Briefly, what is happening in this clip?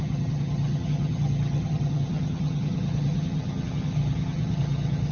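GM Gen V LT truck engine idling steadily, just after its first start with the brake vacuum pump removed and its port sealed by a delete plate.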